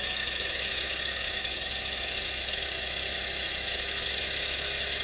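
Backpack leaf blower running steadily, its engine and fan giving an even drone.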